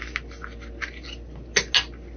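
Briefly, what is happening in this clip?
Vinyl fabric being handled and pushed into shape by hand as a sewn pocket is turned right side out: faint scattered crinkles, rubs and ticks.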